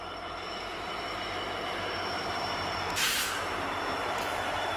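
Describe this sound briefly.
Indian Railways WDP-4D diesel-electric locomotive approaching with a passenger train, its engine and running noise growing steadily louder as it nears, with a steady high whine throughout.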